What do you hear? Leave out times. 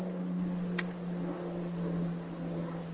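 Bow-mounted electric trolling motor running with a steady hum.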